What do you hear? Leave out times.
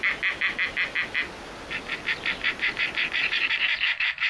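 Animal calls.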